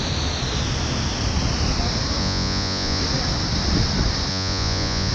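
Waterfall pouring down close by, a steady loud rush of water, with a few low rumbles near the end.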